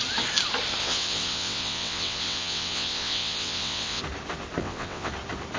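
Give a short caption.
Hands pulling apart and shredding cooked chicken on a plastic mat: a run of irregular small tearing and rubbing sounds.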